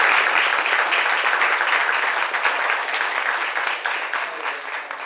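Audience applauding: dense clapping that starts strong and gradually thins and fades toward the end.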